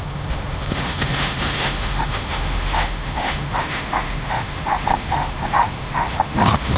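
Dog sniffing along the ground in quick, short puffs repeated two to three times a second, with two louder snorting blows near the end.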